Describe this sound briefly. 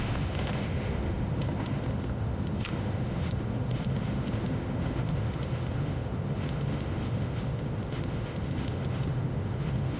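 A cast with a baitcasting reel.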